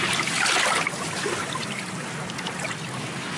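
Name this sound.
water splashing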